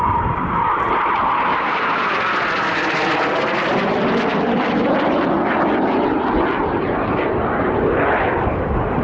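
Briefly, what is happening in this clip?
Aermacchi MB-339 jet trainers of the Frecce Tricolori, single-engine turbojets, passing low overhead in formation. Their jet noise is a continuous rushing roar.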